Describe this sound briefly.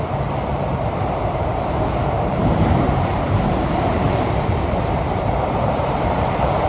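Interior running noise of a Kawasaki–CRRC Sifang CT251 metro car.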